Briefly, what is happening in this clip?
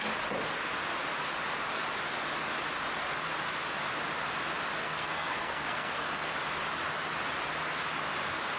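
Heavy rain falling steadily.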